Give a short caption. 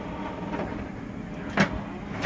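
A handful of short knocks and clicks, about five in all.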